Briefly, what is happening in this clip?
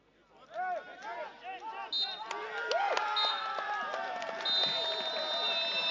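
Referee's whistle blowing a short blast.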